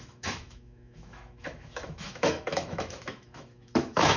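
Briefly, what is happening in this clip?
Irregular wooden knocks and thuds, about five or six in all.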